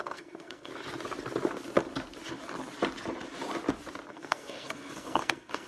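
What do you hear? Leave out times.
Cardboard product box handled.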